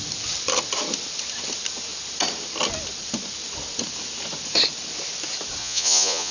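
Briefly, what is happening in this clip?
Scattered clicks and light knocks from a snowmobile's plastic hood and its latches being handled as the hood is opened.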